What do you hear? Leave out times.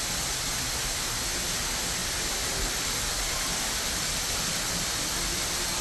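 Steady rush of a waterfall pouring into a large fish tank: an even hiss of falling, splashing water.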